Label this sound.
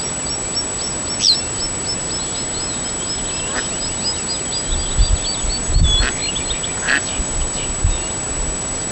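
duck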